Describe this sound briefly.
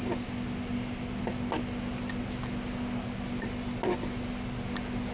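Small glass bowls set down one after another on a table, giving light irregular clinks and taps, over a steady low hum.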